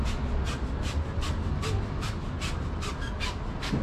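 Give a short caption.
Busy shopping-street sidewalk ambience.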